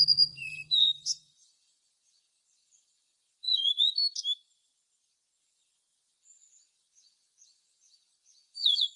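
A songbird singing: three short bursts of quick, high chirps and whistles, about four seconds apart, with faint scattered chirps between them.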